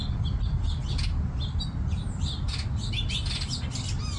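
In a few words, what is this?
bird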